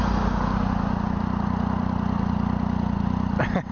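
A 2012 Triumph Daytona 675's three-cylinder engine idling steadily while the bike sits stopped. A voice starts near the end.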